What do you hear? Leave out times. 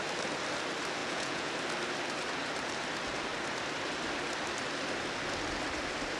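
A long string of G scale freight cars rolling along outdoor garden-railroad track: a steady rushing hiss of many wheels on rail, with faint scattered clicks.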